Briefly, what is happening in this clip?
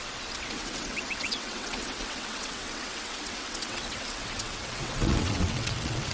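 Heavy, steady rain with rolling thunder.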